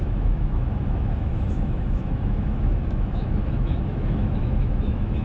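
Car driving at road speed, heard from inside the cabin: a steady low rumble of tyres and engine.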